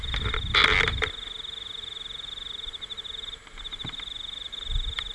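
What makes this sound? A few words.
insects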